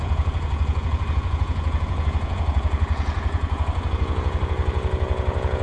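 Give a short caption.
Small single-engine propeller plane flying low past, its engine and propeller running steadily.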